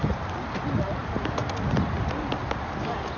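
Footsteps of several people walking and running on asphalt, a scatter of quick shoe scuffs and taps.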